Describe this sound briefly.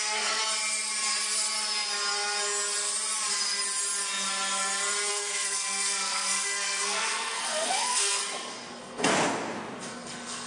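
Handheld grinder running against sheet steel, grinding back the edge of a car body panel's lip so the panel will sit down in place. A steady whine with a harsh grinding hiss.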